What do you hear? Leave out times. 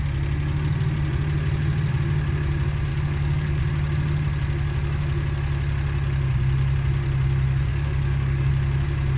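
Holden Torana's six-cylinder engine idling steadily as it warms up.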